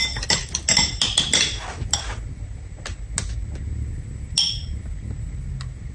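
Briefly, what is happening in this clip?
Food being plated into a ceramic bowl: scattered clinks and knocks of tongs and a spoon against the bowl.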